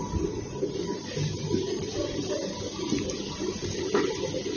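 Sliced onions, fried reddish brown with whole spices, sizzling steadily in hot oil in a kadai while a wooden spatula stirs them. A light knock about four seconds in.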